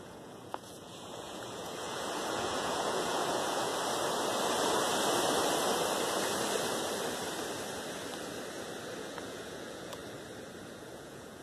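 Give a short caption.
Small ocean waves breaking and washing up a sandy beach.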